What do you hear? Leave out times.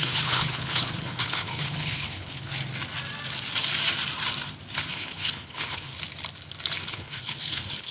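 Thin plastic bag crinkling and rustling as hands wrap it around an engine's air-intake hose and sensor and twist it tight.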